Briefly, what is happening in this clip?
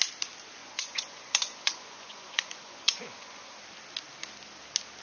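Camp gear being handled and snapped together: irregular sharp clicks and snaps.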